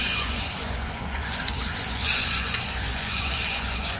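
Shimano Sedona 4500 spinning reel being cranked steadily under load as a hooked bonito is reeled in, its gears making a continuous mechanical whir with faint clicks.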